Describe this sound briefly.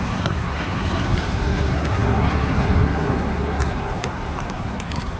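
San'in Shiba puppies gnawing and tugging at a cherry branch on gravelly dirt: scattered small clicks and scrapes of teeth, twig and paws, over a steady low rumble.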